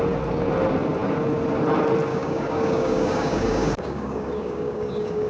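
A steady, engine-like hum over a rushing noise, dropping abruptly in level about three and a half seconds in.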